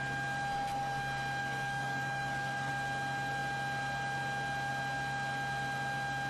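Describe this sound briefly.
JKM flow bench running steadily under test, pulling air through a cylinder head's intake port with the valve lifted 0.500 inch at about 28 inches of water of test pressure. It gives a constant high whine with several overtones over a low hum and a rush of air, unchanged throughout.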